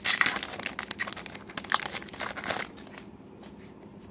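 Foil wrapper of a Pokémon Generations booster pack crinkling as it is torn open, for about three seconds, then fading to faint handling sounds.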